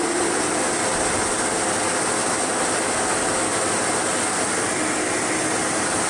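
Sebo Automatic X1 upright vacuum cleaner switching on and running steadily, with a high-pitched motor whine over an even rushing of air.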